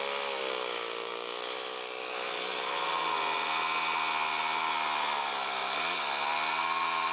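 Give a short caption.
Small two-stroke engines of a WSK motorcycle and a Komar moped revving hard, their rear wheels spinning and digging into loose sand. The revs dip and climb again several times as the wheels bog down and break free.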